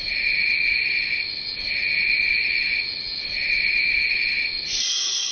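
Night-time insect ambience: crickets chirping in long trills that swell and fade about every second and a half over a steady high drone. A short hiss near the end, then the sound cuts off abruptly.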